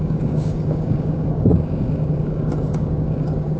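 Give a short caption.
Car engine idling, a steady low hum heard from inside the cabin.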